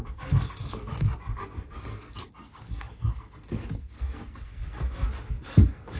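An Alaskan malamute and a golden retriever puppy play-fighting: heavy dog panting with scuffling and irregular thumps of paws and bodies on the carpet and bed, one sharper thump about a second before the end.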